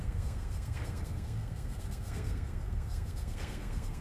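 Colouring strokes on a workbook page clipped to a clipboard: faint, quick back-and-forth scratching as the top rectangle is filled in green.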